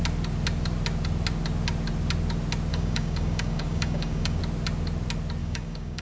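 Mechanical clock ticking fast and faint, about five ticks a second, some ticks stronger than others, over a low steady hum; it fades out near the end.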